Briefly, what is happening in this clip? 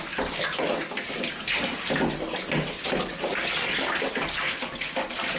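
Bath tap running and water splashing in a bathtub as plastic vacuum cleaner parts are rinsed and scrubbed, with repeated knocks of hard plastic parts against each other and the tub.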